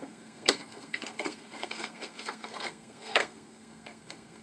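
Cardboard box and packaging being handled as the box is closed up: scattered rustles and light clicks, with two sharper knocks, one under a second in and one about three and a half seconds in.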